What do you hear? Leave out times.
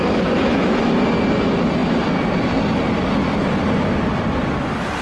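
Jet airliners climbing out after takeoff. First an Airbus A320's engines, with a whine that slides down in pitch as it draws away.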